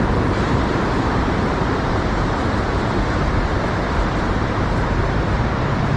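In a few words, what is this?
ambient noise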